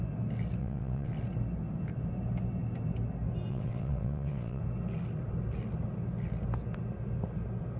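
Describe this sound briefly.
Ratchet wrench clicking in quick runs with short pauses as the adjustment nuts on a disc brake's rods are run down to close the air gap, over a steady low hum.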